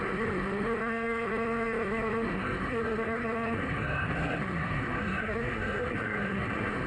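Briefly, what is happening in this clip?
A radio-controlled model airplane's motor and propeller, heard from a camera on the plane, give a steady buzzing whine over wind rush.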